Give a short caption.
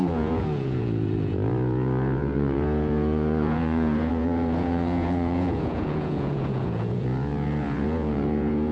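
Pit bike's small single-cylinder four-stroke engine, heard on board while racing: it revs up and drops back over and over as the rider works the throttle and shifts through the corners and straights.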